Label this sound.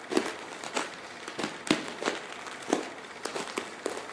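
footsteps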